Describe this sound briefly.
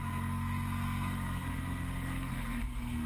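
Yamaha TDM 900's parallel-twin engine heard from a bike-mounted camera while riding twisty curves, its revs repeatedly falling off and rising again as the rider rolls off and accelerates through the bends, over steady wind rush.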